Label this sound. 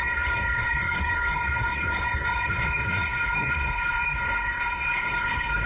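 crossing bell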